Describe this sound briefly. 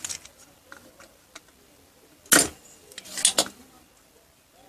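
Handling noise from soldering work on a monitor power board.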